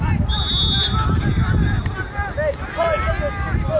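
Men's voices talking and calling out across an open playing field, over a low rumble of wind on the microphone.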